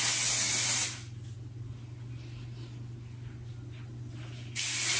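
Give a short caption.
Aerosol hairspray can spraying in three short hissing bursts.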